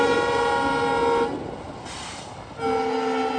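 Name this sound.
train horn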